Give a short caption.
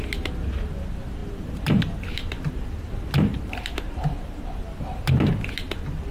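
Spring-loaded desoldering pump snapping as it sucks molten solder from circuit-board joints.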